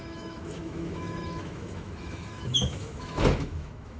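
Inside a Bombardier Flexity tram: steady humming and whining from the car's electrical equipment, a short high squeak near three seconds in, then a loud thump about half a second later.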